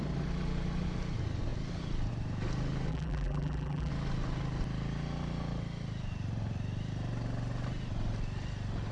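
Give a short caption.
Motorcycle engine running at a steady low note while the bike rides slowly along a muddy, snow-banked road.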